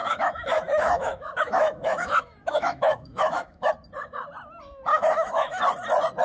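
A pack of small rural dogs barking together at close range, many rapid, overlapping barks. The barking thins out briefly near the middle, then comes back dense.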